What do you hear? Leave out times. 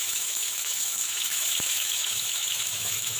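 Sliced onions sizzling steadily in hot refined oil in a steel kadai, stirred with a steel ladle that scrapes and clicks against the pan now and then.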